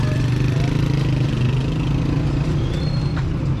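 City street traffic: a steady low engine drone from vehicles on a busy avenue.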